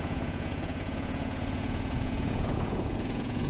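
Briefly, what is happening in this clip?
Small gasoline engine of a SnowDog tracked snow machine running steadily as it tows across grass.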